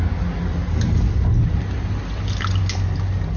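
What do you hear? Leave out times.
Lemon juice dripping from a hand-held lemon squeezer into a pan of cooking star fruit jam.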